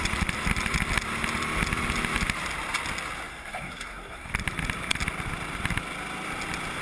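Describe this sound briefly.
Go-kart engine heard from on board at speed, its pitch rising repeatedly as it revs up, with three brief drops in the engine sound as it comes off the throttle.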